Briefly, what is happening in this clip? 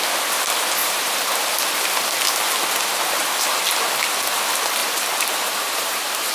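Light rain falling steadily: an even hiss with many small, sharp drop ticks scattered through it.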